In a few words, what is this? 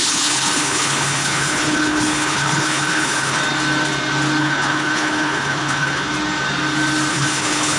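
vacuum cleaner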